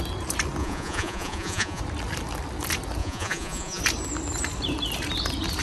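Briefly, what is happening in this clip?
Outdoor ambience in rain.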